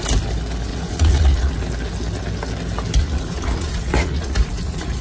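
Meatballs tipped off a plate into a pan of boiling tomato sauce and stirred in with a wooden spatula: a few soft knocks and scrapes over the steady bubbling of the sauce.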